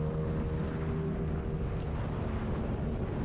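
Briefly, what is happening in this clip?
Motorcycle engine running hard at speed, its pitch climbing as it revs and dropping back again and again through gear changes and corners.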